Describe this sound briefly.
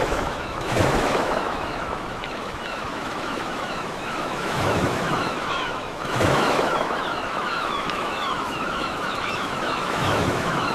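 Sea surf washing on a shore, with wind.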